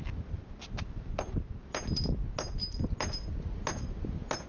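Hammer striking asphalt over and over: a run of sharp blows, each with a brief metallic ring, about one every half second. The first few are light, and they come harder from about a second in.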